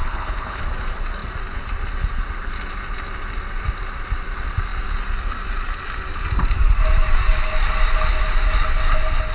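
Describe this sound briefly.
Crinkle-cut fries, oyster mushrooms and green peppers sizzling in hot oil in a frying pan.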